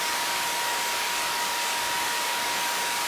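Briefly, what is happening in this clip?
Airflow rushing past a camera mounted outside at the aft tiedown of a Mooney in flight: a loud, even hiss with a steady high tone running through it.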